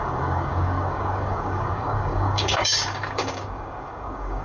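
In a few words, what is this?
coil gun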